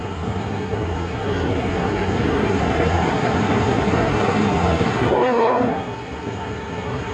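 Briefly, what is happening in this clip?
Steady rushing roar of a large waterfall.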